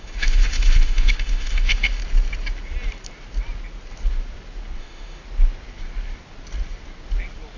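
Rooster ring-necked pheasant giving a run of harsh squawks as it is picked up by hand out of the brush, with a few more calls later. A low wind rumble sits on the microphone throughout.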